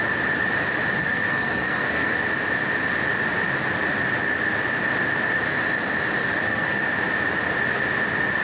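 Extrusion lamination plant for woven fabric running: a steady, even machinery noise with a constant high-pitched whine over it.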